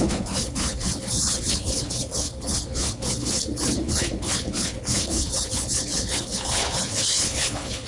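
Paintbrush scrubbing chalk-style paint onto a small bookshelf while laying on a first coat: a faint, quick, even back-and-forth of about four to five strokes a second.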